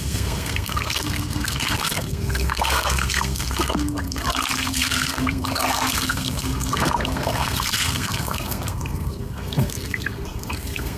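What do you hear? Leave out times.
Irregular crackles, squelches and small wet splashes of shallow muddy water and wet soil being worked through by hand, with a low steady hum underneath.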